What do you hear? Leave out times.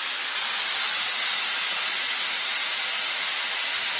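Atlas Copco ZR 400 oil-free screw air compressor running on a test run: a loud, steady rushing hiss of air and machinery that does not change.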